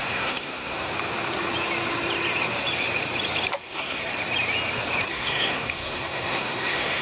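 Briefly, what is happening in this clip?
Outdoor evening ambience: a steady hiss with small high chirps coming and going, and a few brief clicks.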